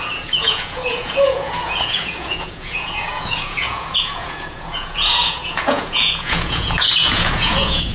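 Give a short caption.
Young chicks peeping, a steady run of short, high chirps.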